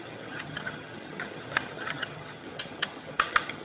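Metal spoon stirring a thick paste in a small ceramic bowl, with irregular light clicks of the spoon against the bowl, the sharpest near the end.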